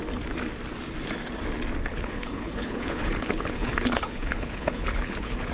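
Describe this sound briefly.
Mountain bike riding down a dirt singletrack trail: a steady rolling rumble from the tyres and frame, broken by frequent clicks and rattles as the bike goes over bumps.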